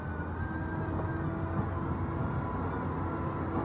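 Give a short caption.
Power Plus PP12G-IX motor grader's diesel engine running steadily under load while grading soil.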